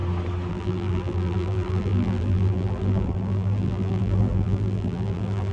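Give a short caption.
2021 Mazda Miata's 2.0-litre four-cylinder engine and exhaust running at a steady pitch while the car is driven, heard from inside the open-top cabin.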